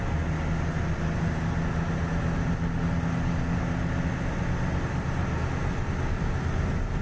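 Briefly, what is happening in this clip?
Steady engine and road rumble of a vehicle driving at speed on a highway.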